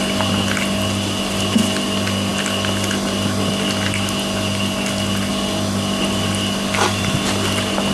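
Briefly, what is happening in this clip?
Cat eating wet cat food chunks from a plate: faint, wet chewing and licking clicks.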